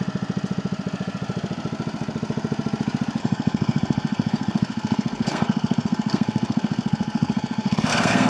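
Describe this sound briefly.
Small engine of a motorized wheelbarrow running steadily as the machine is driven.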